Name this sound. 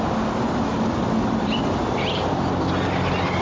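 light aircraft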